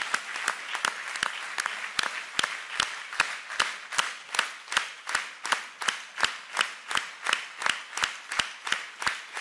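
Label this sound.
applause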